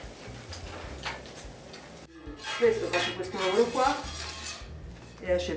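A few metal clinks and scrapes of cast-iron pans and lids being handled on a wood-fired range, followed by a woman speaking Italian.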